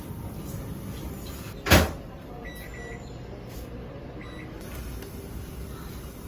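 A single short, sharp knock about one and a half seconds in, over a steady low rumble of room noise, with a few faint short beeps after it.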